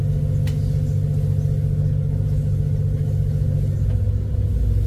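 Canal tour boat's engine running steadily while under way, a low, even hum.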